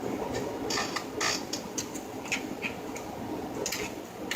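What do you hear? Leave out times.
A handful of faint, irregular clicks and light taps of small plastic parts being handled, from a ring light and tripod kit.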